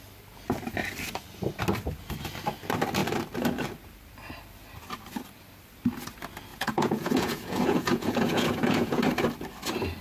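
Plastic miniature sprues, printed card and cardboard being handled and packed into a cardboard box: irregular rustling, crinkling and light clacks, coming in clusters with a short lull about halfway.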